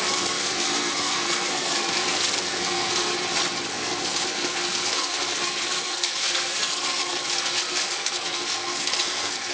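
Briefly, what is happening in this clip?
Kubota M135X tractor's four-cylinder turbo diesel engine running steadily under load while a TMC Cancela stone crusher's rotor smashes stones and crop residue, with a dense, continuous rattle of rock impacts.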